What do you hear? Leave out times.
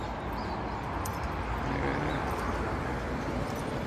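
Loud, steady outdoor noise, a low rumble and hiss.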